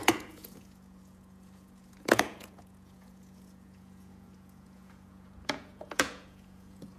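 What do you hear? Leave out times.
Latch flaps of a snap-lock plastic food container clicking open one after another: four sharp plastic snaps at uneven intervals, over a faint steady low hum.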